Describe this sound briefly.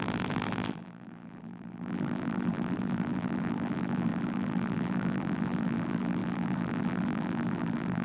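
Pneumatic jackhammer fed by a Denair portable air compressor, hammering continuously as it breaks up a concrete road surface.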